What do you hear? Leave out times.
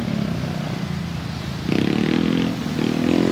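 Road vehicle engines pulling away in two runs.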